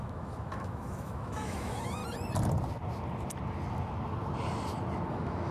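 A metal storage-bay door on a motorhome's side swinging shut with one low thump about two seconds in, just after a brief rising squeak, over steady outdoor background noise.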